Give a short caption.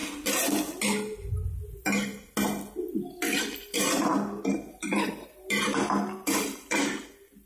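Metal spatula scraping and knocking against a wok in quick, irregular strokes while stir-frying.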